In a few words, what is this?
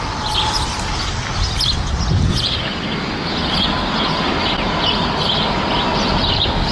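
wind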